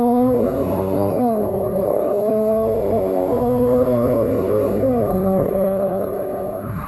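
Car engine and exhaust accelerating hard. The pitch climbs, drops sharply twice as it shifts up a gear, then the sound fades away near the end.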